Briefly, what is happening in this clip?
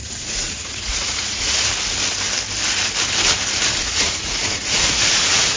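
A metal spoon clinks and scrapes against a glass bowl while stirring a soy sauce mixture.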